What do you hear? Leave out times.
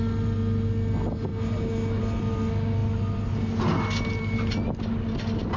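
John Deere 1010G forwarder's diesel engine running steadily under load, with the crane hydraulics whining as the grapple swings a bundle of spruce logs over the bunk.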